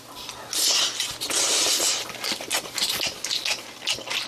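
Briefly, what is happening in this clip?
Close-miked chewing of a mouthful of spicy stir-fried pork: a quick, irregular run of wet mouth clicks.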